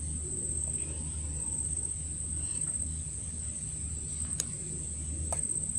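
Insects in the mangrove calling in one steady high-pitched drone, over a low pulsing hum, with two sharp clicks near the end.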